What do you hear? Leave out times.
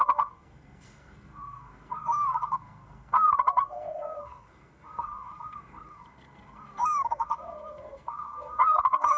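Zebra dove (perkutut) cooing.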